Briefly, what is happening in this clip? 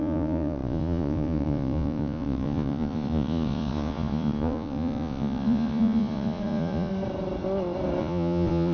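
Kawasaki ZX-25R's inline-four engine revving under way, its pitch rising and falling with the throttle.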